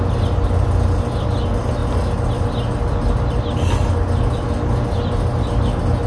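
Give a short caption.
Outdoor ambience: a steady low rumble with many short, faint high chirps scattered throughout.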